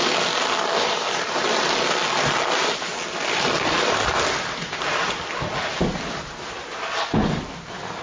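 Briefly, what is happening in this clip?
Leather clothing and thin leather gloves creaking and rubbing as the wearer moves his hands.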